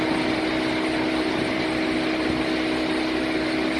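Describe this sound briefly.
Street sweeper's engine running steadily with a constant hum, swelling briefly a few times.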